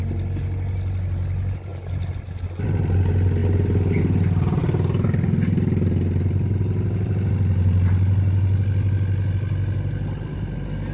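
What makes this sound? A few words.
excavator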